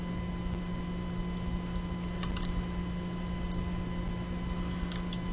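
Steady low electrical hum with a thin steady tone above it, and a few faint, scattered computer-mouse clicks as a curve point is placed.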